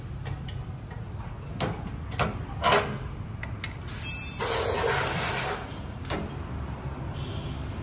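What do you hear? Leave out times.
Metal tool clicks and clinks on a Yamaha NMAX 155 scooter's CVT clutch as the clutch housing is refitted and its centre nut tightened with a wrench against a holder tool, over a steady low workshop hum.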